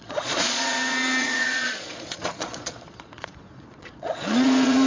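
Electric motor and propeller of a ParkZone F4U Corsair RC plane run up twice on the ground, each time a steady high whine with rushing prop wash for one to two seconds, spinning up quickly and winding down. The second run is the louder one. It is a throttle test after the propeller was found to have been mounted backwards.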